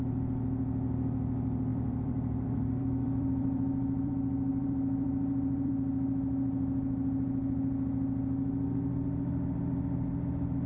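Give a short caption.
Class 158 Sprinter diesel multiple unit heard from inside the passenger saloon, its underfloor diesel engine running hard as the train pulls away and gathers speed.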